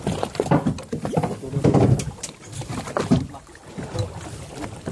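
Sea water slapping and sloshing against the hull of a small fishing boat, in irregular noisy bursts.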